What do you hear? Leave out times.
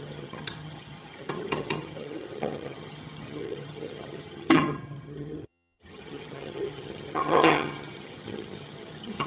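Steel ladle stirring and scraping chicken, potatoes and tomatoes frying in an aluminium pot, with a steady sizzle as the tomatoes cook down into the masala.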